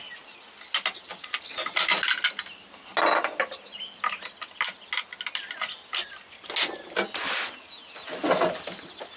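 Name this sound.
rifle handling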